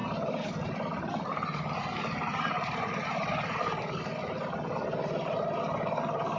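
Outrigger boat's (bangka) inboard engine running steadily under way, a constant low pulsing drone, with wind rushing over the microphone.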